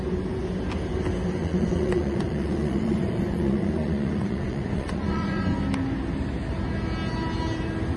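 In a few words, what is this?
traffic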